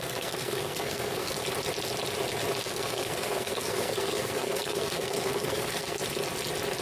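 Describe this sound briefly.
Heavy downpour: a steady hiss of rain with a dense patter of drops.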